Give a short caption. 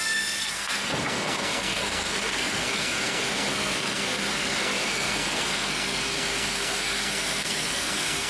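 Industrial sawmill band saws cutting a squared log fed on rollers: a continuous hiss of blades in wood over a steady motor hum.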